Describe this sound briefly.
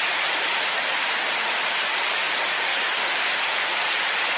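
Steady rainfall, an even hiss that holds constant without breaks or single drops standing out.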